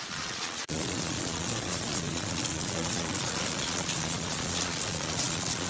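Hail and heavy rain pounding down in a loud, dense, steady clatter of impacts that starts abruptly about half a second in.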